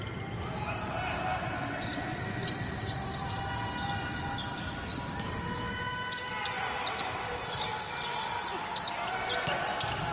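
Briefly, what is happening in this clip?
A basketball bouncing on a hardwood court during a game, with short knocks and players and coaches calling out over the low noise of the hall.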